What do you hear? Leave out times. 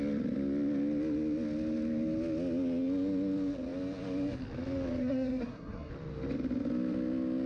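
A motor vehicle's engine running hard and loud, its pitch rising and falling with the throttle, broken by a few short drops in loudness.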